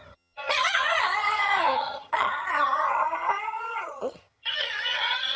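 A husky howls and 'talks' in long wavering yowls for a few seconds. A talking dancing-cactus toy then plays a similar wavering howl back, mimicking it.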